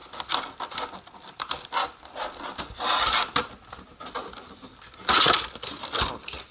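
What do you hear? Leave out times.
Clear plastic packaging crinkling and crackling as it is handled and pulled apart: a rigid blister tray and a thin plastic bag.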